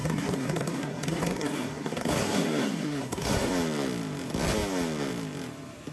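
A 200 cc horizontal-cylinder drag bike engine with an open exhaust runs at a rough fast idle. About one and a half seconds in, it is blipped three times roughly a second apart, and the revs fall away after each blip.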